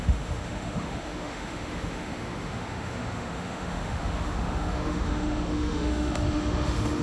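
Outdoor ambient noise with an engine hum that strengthens and gets louder in the second half.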